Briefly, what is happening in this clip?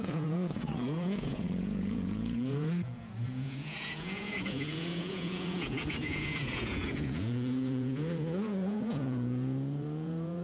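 R5 rally cars, among them a Hyundai i20 R5 with its 1.6-litre turbocharged four-cylinder, driven flat out, engines revving up and falling back through quick gear changes.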